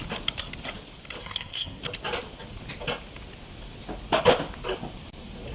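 Motorcycle fork leg stroked up and down by hand, giving irregular metallic clicks and knocks, the loudest about four seconds in.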